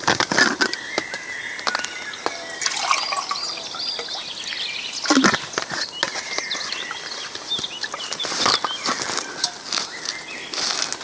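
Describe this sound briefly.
Woodland birds chirping in the background, over scattered clicks and knocks of camp gear being handled.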